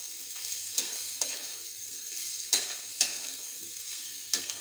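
Halved boiled baby potatoes frying in oil with spices in a wok, sizzling steadily while a spatula stirs them, scraping and knocking against the pan about five times. The potatoes are being roasted until crisp so they don't turn sticky.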